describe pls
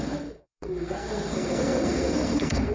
Sound effects > Objects / House appliances
DOORSlid-Samsung Galaxy Smartphone, CU Fiberglass Patio Door, Slide Open, Close Nicholas Judy TDC
A fiberglass patio door opening and closing. Recorded at Lowe's.
close, foley, fiberglass, patio, open, Phone-recording, door